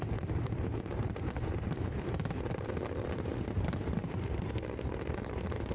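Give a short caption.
Fireworks going off: many quick crackles and pops over a continuous dense rumble.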